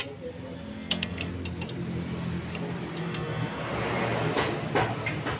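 Steel combination wrench clicking and clinking against a nut as it is turned on a flange stud of a Honda GX390 engine, in irregular short metal ticks, over a steady low hum.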